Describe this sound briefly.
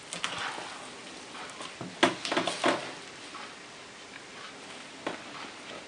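Hands mixing and kneading sticky yeast dough with flour in a large enamel bowl: irregular wet squelching and slapping, with a few sharper knocks.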